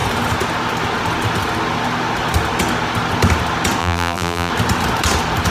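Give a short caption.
Typing on a laptop keyboard: irregular bursts of quick keystrokes with short pauses between them, over a steady low hum.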